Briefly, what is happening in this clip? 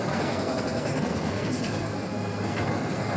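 Freight train rolling past at a road crossing, its cars running steadily over the rails with scattered clanks.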